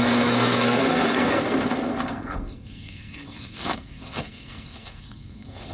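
Metal lathe running with a steady hum, winding down and falling quiet between about one and two seconds in. After it stops, two short soft rubs follow as a rag wipes the knurled part.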